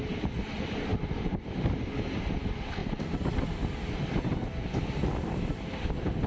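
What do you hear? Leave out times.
Passenger train running along the track, a steady rumble of wheels on rails, with wind buffeting the microphone.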